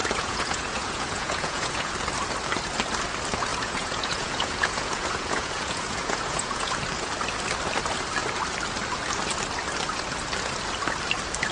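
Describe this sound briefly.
Steady rain falling on lake water: an even hiss sprinkled with many small drop splashes.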